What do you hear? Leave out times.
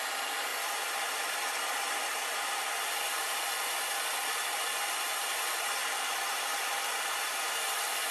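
Plumber's gas blowtorch on a disposable canister: a quick run of clicks as it is lit.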